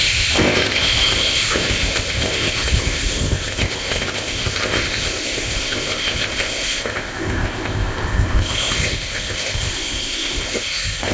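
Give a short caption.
Mountain bike's rear freehub buzzing as the rider coasts downhill on a dirt trail, over a steady low rumble of tyres on dirt and wind.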